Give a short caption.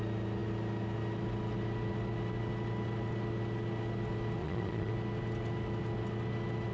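Diesel engine of an M109 Paladin self-propelled howitzer running under way as the vehicle drives, with a steady drone and a high whine.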